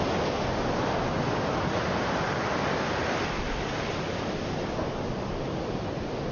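Heavy ocean surf breaking and washing up a sandy beach: a steady rush of waves.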